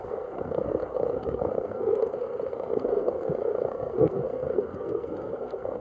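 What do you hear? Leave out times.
Muffled underwater water noise picked up by a camera held under the surface: a steady low rushing with faint scattered crackles.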